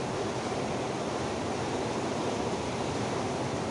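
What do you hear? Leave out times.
Steady rushing of a fast, muddy river running over rocks and rapids.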